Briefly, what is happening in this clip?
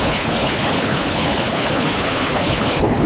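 Rushing whitewater around a kayak, a steady noisy rush of churning river water.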